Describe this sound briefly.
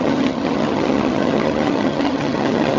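Empty intermodal cars of a Union Pacific freight train rolling past at speed: a steady clatter of steel wheels on the rails.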